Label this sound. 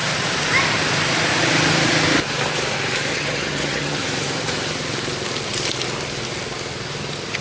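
voices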